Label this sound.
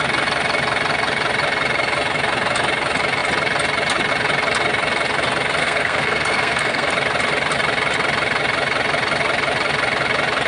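tractor engine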